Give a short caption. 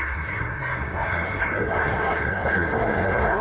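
Grade-crossing warning bell ringing steadily and rapidly.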